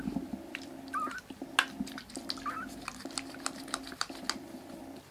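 Young black kitten giving three short, high-pitched mews, with scattered sharp ticks in between.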